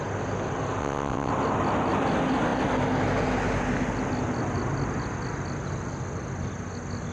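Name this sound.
cricket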